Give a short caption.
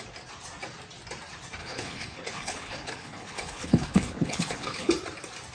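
Kassel 31-day pendulum wall clock ticking steadily.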